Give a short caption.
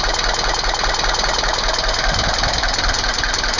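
Mercedes-Benz W123 200D's four-cylinder diesel engine idling with a dodgy, steady rapid clatter. One cylinder is not working well and the exhaust is blowing out somewhere: the owner first suspected a dead injector nozzle, and the fault turned out to be the piston of the first cylinder.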